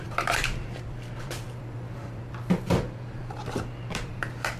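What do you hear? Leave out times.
Topps Formula 1 trading cards being handled and sorted: scattered short clicks, slides and rustles of card stock.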